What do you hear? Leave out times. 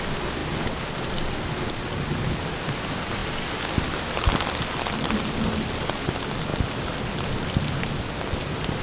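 Steady rain falling on an umbrella and the forest leaves, many separate drops ticking over an even hiss.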